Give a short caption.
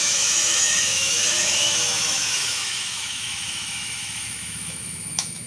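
Small toy quadcopter's propeller motors whining at a high pitch while the drone rests on the ground.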